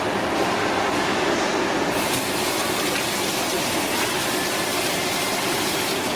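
Tap water running steadily into a stainless-steel sink and splashing over hands as they rinse sea snail meat, turning hissier about two and a half seconds in. A faint steady hum runs underneath.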